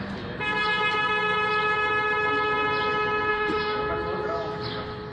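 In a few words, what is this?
vehicle horn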